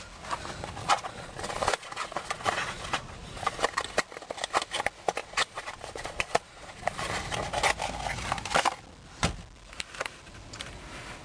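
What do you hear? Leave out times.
A string of irregular clicks, clunks and rattles of the car's plastic dashboard trim, glove box and controls being handled, with camera handling noise.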